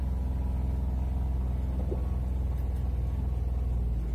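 Engine of a farm vehicle running steadily as it drives across a wet field, heard from inside the cab as a low, even drone.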